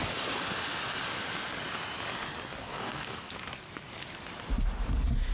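Handling of camping gear with fabric rustling: a steady hiss for about three seconds, then scattered clicks, and a low rumble on the microphone in the last second.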